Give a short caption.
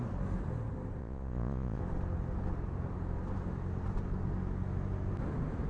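KTM Duke motorcycle engine running while riding through traffic, revving up and easing off several times, with wind rushing over the microphone. A siren's wail fades out in the first moment.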